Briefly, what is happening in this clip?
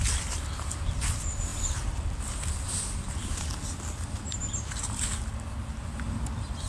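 Outdoor ambience with a steady low wind rumble on the microphone, scattered light crackles and footsteps over grass and twigs, and a few faint high chirps.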